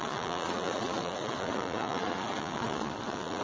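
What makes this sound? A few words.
surf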